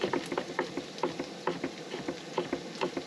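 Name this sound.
frying pan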